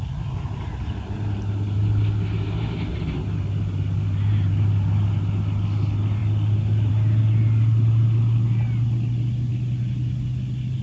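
A low, steady engine drone that grows louder over several seconds and then slowly fades, as a motor vehicle passes.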